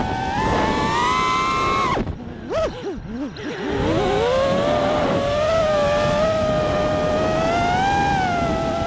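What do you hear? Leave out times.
FPV quadcopter's brushless motors whining through the onboard camera, the pitch rising and falling with the throttle.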